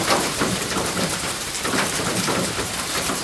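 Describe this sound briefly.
Graphite pencil scratching on paper in short, irregular strokes, with frequent sharp little ticks as the lead meets the sheet.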